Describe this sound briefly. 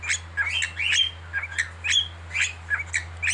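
Cockatiel singing.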